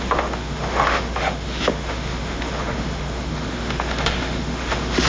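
Scattered footsteps and scuffing on dirt and a wooden ladder while a body is carried down, with a few sharper knocks, the strongest near the end, over a steady low hum.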